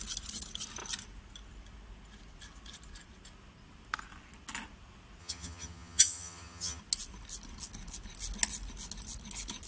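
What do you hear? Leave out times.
Bursts of quick metallic clicks and clinks as stainless-steel bolts are worked loose with a wrench and set down on a tabletop while a three-way sanitary ball valve is unbolted.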